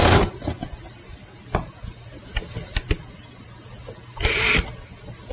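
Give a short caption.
Cordless impact driver hammering in rapid rattling bursts as it drives fasteners on the seat frame, set turned down so as not to break them.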